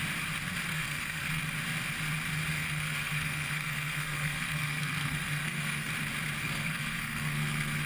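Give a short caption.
Car engine running at a steady cruising pitch while driving, with wind and road noise on a camera fixed to the car's roof.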